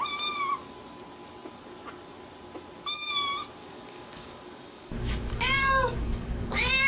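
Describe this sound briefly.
Cats meowing. First come meows that swing up and down in pitch.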